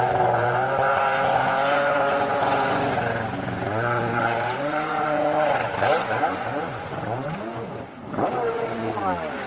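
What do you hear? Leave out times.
Ported Yamaha 701 two-stroke twin of a stand-up jet ski, revving up hard and dropping off again over and over as the ski is thrown through turns and flip attempts.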